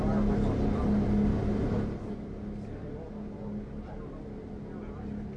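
Inside an airport apron bus, the bus is running with a steady low drone and hum. The sound drops in level about two seconds in.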